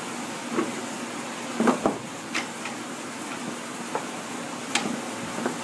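Wooden Langstroth frame parts knocking and clacking as they are handled and set into a wooden frame-assembly jig: about seven light knocks, the loudest two close together about two seconds in.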